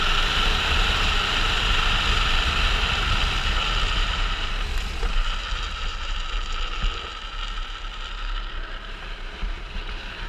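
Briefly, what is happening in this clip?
Wind rushing over a helmet-mounted camera and a speed trike's wheels rolling fast on asphalt.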